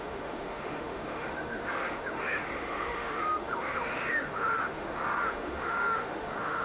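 A crow-family bird calling a run of about a dozen harsh caws, roughly two a second, over a faint outdoor hush. A few sharp knocks near the end.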